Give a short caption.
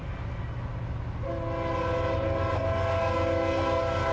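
Ferromex freight train led by a GE ES44AC and an EMD SD70ACe diesel locomotive passing close by.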